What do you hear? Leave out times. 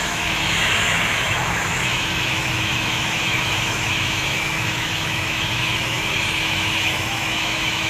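Electric heat gun blowing steadily, heating window tint film so it shrinks to the curve of a car's glass.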